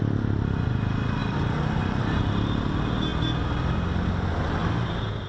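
Motorcycle engine running at low speed in traffic, with road noise, picked up by a camera mounted on the bike. The sound cuts off abruptly near the end.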